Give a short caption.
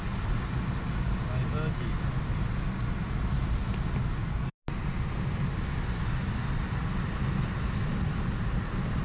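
Steady low rumble of road and engine noise inside a moving car's cabin at highway speed.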